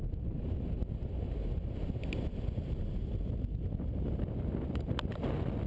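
Strong wind rushing over the camera microphone as a tandem paraglider turns fast in 360s, a steady low buffeting, with a few brief high ticks about two and five seconds in.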